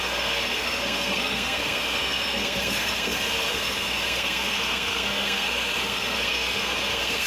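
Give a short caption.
A few light knocks.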